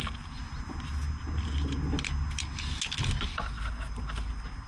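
A few short, sharp clicks and light rattles as speaker wires and a wire-stripping tool are handled, the loudest a little past the middle, over a steady low rumble.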